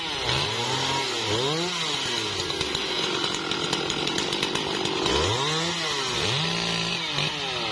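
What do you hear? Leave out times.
Two two-stroke chainsaws, a Husqvarna 395 XP and a Stihl, cutting felled teak logs. The engines rev up and fall back again and again as the chains bite and are eased off, with the two saws' pitches overlapping.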